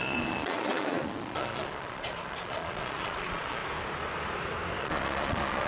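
Hammer striking a steel snow-fence post bracket, a sharp metallic clank that rings on briefly, followed about half a second in by a louder, longer metal clatter and a few faint clicks. Near the end a steady low rumble of road traffic takes over.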